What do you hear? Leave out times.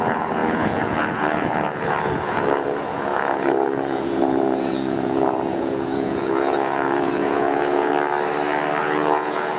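North American SNJ / T-6 Texan's nine-cylinder Pratt & Whitney R-1340 radial engine and propeller running at display power overhead, a steady drone whose pitch sags and rises gently as the plane manoeuvres.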